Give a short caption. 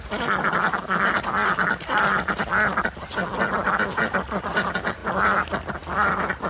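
A flock of domestic ducks keeps up a constant low quacking and clucking chatter, many calls overlapping, which their keeper takes for the clucking of happy excitement.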